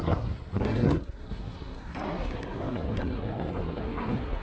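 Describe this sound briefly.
Wind rushing steadily over the microphone of a paraglider pilot's harness-mounted camera in flight.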